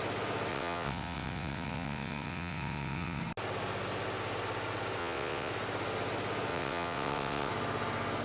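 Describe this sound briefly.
Diesel tractor engines running steadily.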